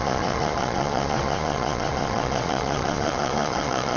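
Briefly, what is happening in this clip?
Caterpillar 793B mining haul truck's diesel engine running steadily and loudly, heard up close.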